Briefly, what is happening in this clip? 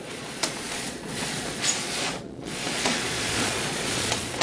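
Styrofoam shipping box being worked open.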